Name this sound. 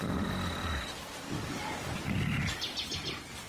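gorilla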